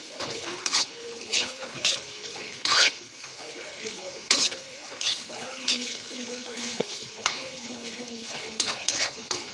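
A spatula scraping and clacking against a wok as shredded bamboo shoots are stir-fried, in irregular strokes over a steady sizzle.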